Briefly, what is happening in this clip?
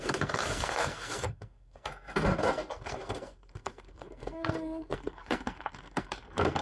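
Clear plastic packaging of a Pokémon card box crinkling and clicking as it is handled and pulled open, in several bursts with short pauses.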